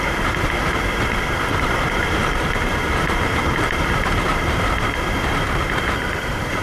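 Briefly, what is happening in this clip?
Yamaha DragStar Classic motorcycle on the move, heard through its handlebar-mounted action camera as a steady rush of wind and road rumble with the engine underneath. Scattered sharp ticks come through now and then.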